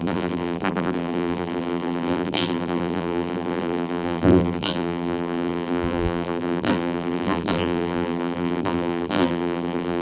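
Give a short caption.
Polished black and white pebbles set one at a time into a glass jar, clinking against the glass and against each other in scattered single clicks.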